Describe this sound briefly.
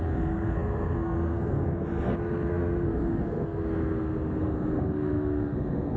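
Kawasaki Ninja 250R's parallel-twin engine with aftermarket headers and exhaust, running under way. Its note rises and falls with the throttle and is broken a few times by sudden drops in pitch.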